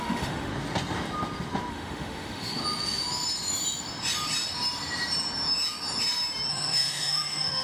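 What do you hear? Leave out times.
Fukui Railway 610-series tram pulling away from the stop and passing close by, its motors and wheels rumbling over the street track.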